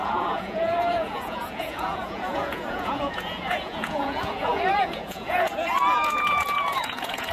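Crowd of spectators talking and calling out in many overlapping voices, with one long, held shout near the end.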